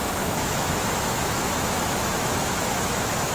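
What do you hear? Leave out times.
Foaming white water rushing down a concrete spillway channel, a loud, steady rush of water.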